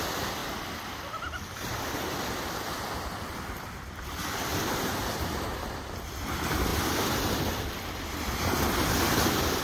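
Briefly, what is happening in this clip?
Small lake waves breaking and washing up a pebble beach.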